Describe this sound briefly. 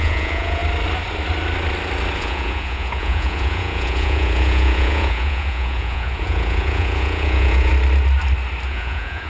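Go-kart's 9 hp engine heard from on board the kart, revving up in pitch on the straights and falling away each time the throttle is lifted, several times over, with a heavy low rumble underneath.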